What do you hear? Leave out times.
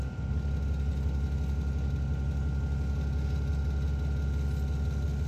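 Alexander Dennis Enviro400MMC double-decker bus heard from inside: its engine runs low and steady.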